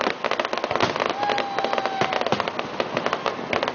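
Fireworks display: a dense, rapid crackling and popping of bursting fireworks, with a steady whistle lasting about a second near the middle.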